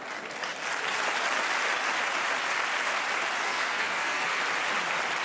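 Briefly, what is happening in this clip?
Studio audience applauding steadily.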